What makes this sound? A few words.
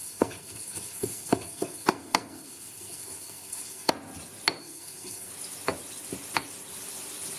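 mortar and pestle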